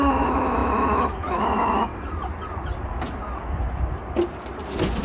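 Australorp pullets clucking in the coop. There is a drawn-out call at the start and another about one and a half seconds in, then a quick rattle of scuffling clicks near the end.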